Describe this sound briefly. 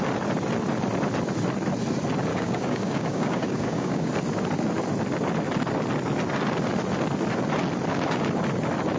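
Wind rushing over the microphone at the open window of a moving vehicle, a steady loud rush with no breaks.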